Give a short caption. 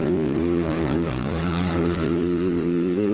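Motocross bike engine heard from on the bike, revving hard and dropping back again and again as the rider accelerates, shifts and rolls off through corners and straights.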